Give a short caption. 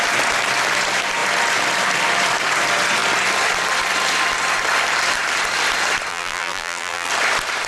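Audience applauding in a hall, a dense steady clapping.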